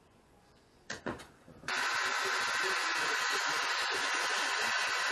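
A handheld propane torch lights about two seconds in and burns with a steady hiss, its flame heating a steel exhaust pipe so that it can be bent. A brief sound comes just before it lights.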